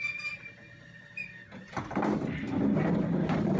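Bowling ball of a 1964 United Tornado ball bowler rolling down the machine's lane with a loud rumble that starts about halfway through, ending in a sharp loud crash as it hits the pins near the end, a strike.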